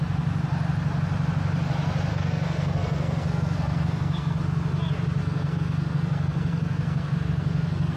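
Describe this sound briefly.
Steady low engine hum from an idling vehicle, with faint distant voices.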